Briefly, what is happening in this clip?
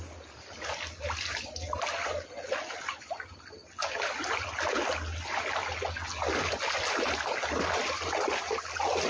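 Water splashing and sloshing as a person wades through knee-deep floodwater, in a continuous irregular run of surges.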